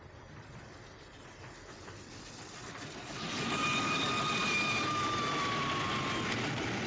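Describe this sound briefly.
Steam train running.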